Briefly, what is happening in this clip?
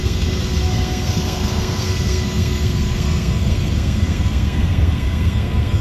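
Cabin noise of a small high-wing propeller airplane rolling along the airstrip after landing: a loud, steady engine and propeller drone with a thin steady whine over it.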